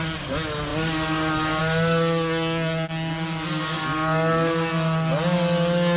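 Several micro dirt bike engines revving hard as the bikes ride past close by. The pitch dips and climbs again twice, about a quarter of half a second in and again past two-thirds of the way through, with the throttle.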